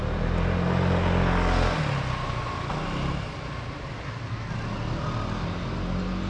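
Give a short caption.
Motor vehicles passing.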